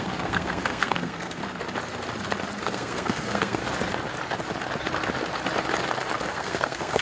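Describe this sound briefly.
Dense, rapid patter of many footfalls as a large pack of cross-country runners passes close by on grass and gravel, mixed with scattered spectator clapping.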